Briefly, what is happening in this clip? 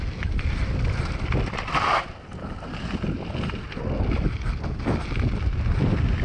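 Wind buffeting the microphone over the rumble of mountain bike tyres rolling on a dusty gravel downhill trail, with the bike rattling and knocking over bumps and landings.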